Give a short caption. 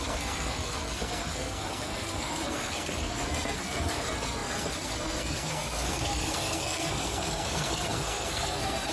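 A small shrine waterfall: a thin stream of water pouring from a wooden spout and splashing onto rocks and into the pool below.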